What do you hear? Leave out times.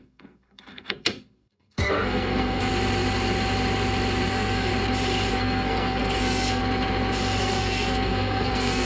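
A few light clicks and knocks.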